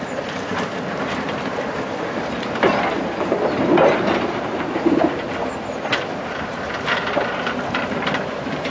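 Railway train rolling on track: a steady rumble with irregular clanks and knocks, the loudest about three and four seconds in.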